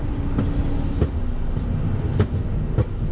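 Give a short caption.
Cessna Citation CJ2+ on final approach, heard from the cockpit: a steady rush of airflow over the hum of its twin Williams FJ44 turbofans at approach power.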